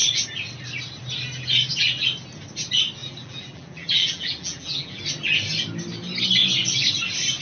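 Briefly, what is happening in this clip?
A flock of captive finches and other small cage birds chirping and calling without pause, many voices overlapping into a dense chatter that swells into louder bursts several times.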